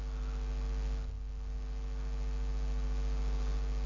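Steady electrical mains hum picked up in the microphone recording: a constant low buzz with no other sound.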